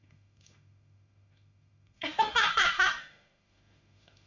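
A woman's short, loud burst of laughter, four or five quick "ha"s about two seconds in, trailing off after a second.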